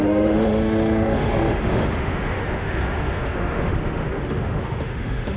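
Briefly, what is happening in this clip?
Off-road dirt bike engine being ridden hard, its pitch climbing and falling again and again as the throttle opens and closes through the gears, with brief drops where the throttle is shut off.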